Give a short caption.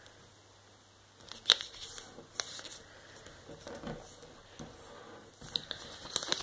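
A sheet of origami paper rustling and crinkling as it is folded and creased by hand, with scattered sharp crackles.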